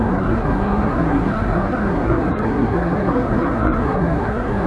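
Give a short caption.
Car cabin road and engine noise picked up by a windscreen dash cam's microphone: a steady rumble and hum while driving.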